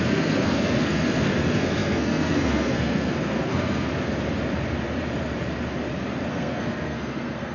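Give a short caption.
Freight train of tank wagons rolling past on the rails, a steady, deep running noise of wheels and wagons.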